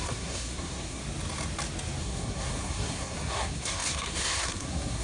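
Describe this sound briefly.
Fine-tip Faber-Castell Pitt artist pen scratching on sketchbook paper in short strokes, with soft rustles of hands on the page.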